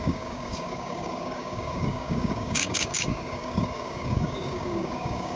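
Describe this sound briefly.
Camera shutters firing: single clicks and quick runs of two or three frames, over a low, uneven rumble.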